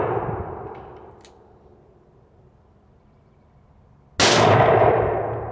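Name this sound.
revolver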